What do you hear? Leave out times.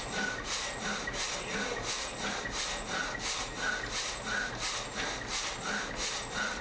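Windmill-driven reciprocating frame saw cutting through a log.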